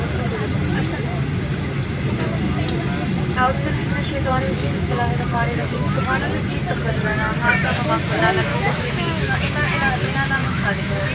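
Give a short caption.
Steady low hum inside a parked Boeing 737-800 cabin, the aircraft's air supply running, with indistinct chatter of passengers settling in.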